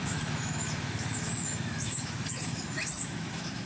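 A series of short, very high-pitched animal squeaks, about seven in four seconds, each rising then falling in pitch; the loudest comes about three seconds in.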